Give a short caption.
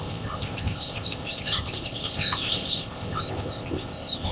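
Small birds chirping busily.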